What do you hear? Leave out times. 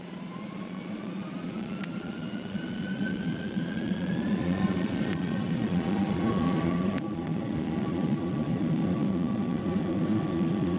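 Boeing 737-800's CFM56-7B turbofan engines spooling up to takeoff thrust, heard from inside the cabin beside the wing.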